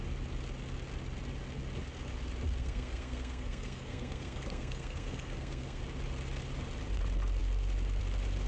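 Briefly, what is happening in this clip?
Truck driving on a wet road in the rain, heard from inside the cab: a steady low engine and road drone with the hiss of rain and tyres on wet pavement.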